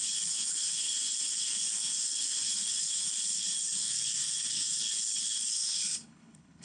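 Electric tattoo machine running against skin with a steady, high-pitched buzz. It cuts out about six seconds in.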